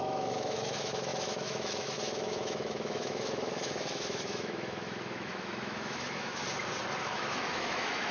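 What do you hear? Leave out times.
Road traffic going by.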